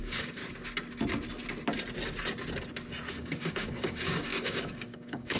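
Plastic zip tie being worked and pulled against a plastic grille: scattered rubbing and small clicks, with one short, loud rasp near the end.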